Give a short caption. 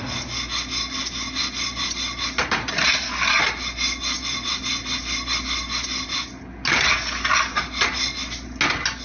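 Metal spatula scraping and stirring dry, uncooked sticky rice grains in a pan as they dry-roast for toasted rice powder. It is a continuous gritty rasping full of small clicks of the grains.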